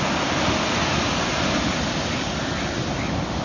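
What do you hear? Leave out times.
Surf breaking and washing up a sandy beach.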